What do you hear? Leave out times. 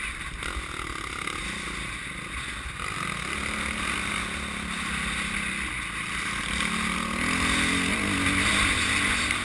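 Motocross bike engine heard from a camera mounted on the bike, the revs rising and falling again and again through the gears on a dirt track, with wind rushing over the microphone.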